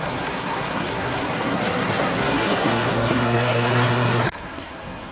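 Noise of an unseen vehicle growing steadily louder over about four seconds, with a low hum building near the end, cut off abruptly by an edit; quieter outdoor background follows.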